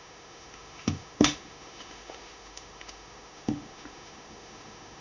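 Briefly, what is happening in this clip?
Plastic rear housing of a Samsung Galaxy Nexus being pressed onto the phone, its clips snapping into place. There are sharp clicks.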